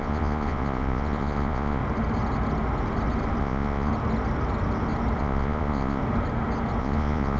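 Steady background noise of the room: an even low hiss and hum with a faint steady tone underneath.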